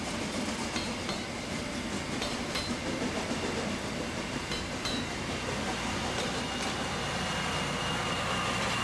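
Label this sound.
steam train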